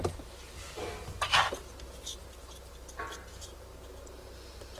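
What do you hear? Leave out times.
A plastic motor-oil bottle and its screw cap handled.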